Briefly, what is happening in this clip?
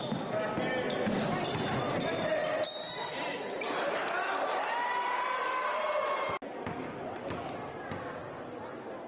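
Basketball bouncing on a hardwood gym floor during play, under a steady mix of spectators' and players' voices and shouts echoing in a large hall.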